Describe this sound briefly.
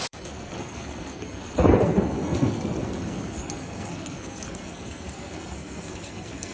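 Heavy rain pouring down in a thunderstorm.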